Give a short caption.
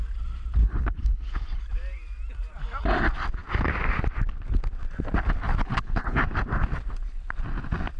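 Indistinct voices of people talking, over a steady low rumble, with scattered short knocks and clicks.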